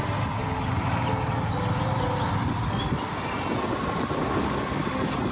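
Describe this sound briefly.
Motor vehicle running along a road, with steady engine and road noise.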